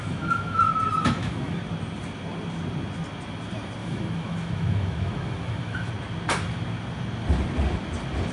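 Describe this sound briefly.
Passenger train running, heard from inside the carriage: a steady low rumble of wheels on track with a few sharp clicks.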